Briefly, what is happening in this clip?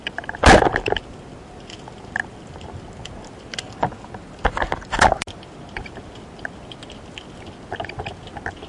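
Underwater: faint scattered clicks and ticks.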